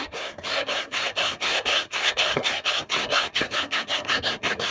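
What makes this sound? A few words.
belt sander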